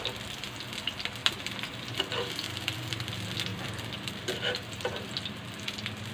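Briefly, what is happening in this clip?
Sliced onion rings sizzling in hot oil in a frying pan.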